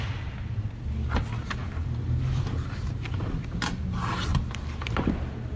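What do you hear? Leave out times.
Room noise: a low steady hum with scattered light clicks and knocks.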